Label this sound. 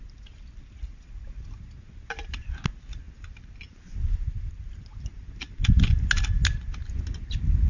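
wind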